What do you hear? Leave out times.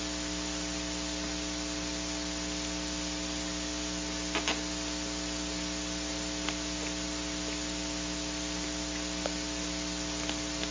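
Steady electrical mains hum with a layer of hiss from the recording setup. A few faint clicks come through now and then, with no speech.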